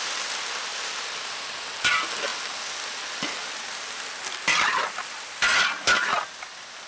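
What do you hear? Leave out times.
Shredded cabbage sizzling in a large metal wok, with irregular scrapes of long metal spatulas stirring it against the pan.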